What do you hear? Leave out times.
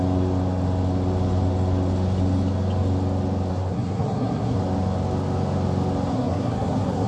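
Light single-engine airplane's piston engine and propeller running at takeoff power, heard from inside the cockpit through the takeoff roll and climb-out.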